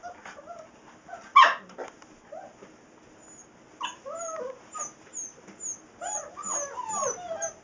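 Six-week-old Saint Bernard puppies crying: one loud short yelp about a second in, then a run of high, rising-and-falling whines and squeals from about three seconds in until near the end.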